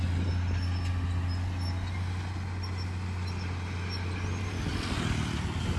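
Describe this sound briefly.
Heavy diesel construction machinery running with a steady deep drone.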